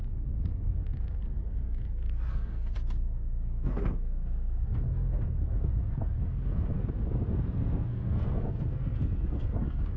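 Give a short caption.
Four-wheel-drive vehicle driving slowly over a rough dirt track, the engine running steadily under scattered rattles and knocks from the body and gear.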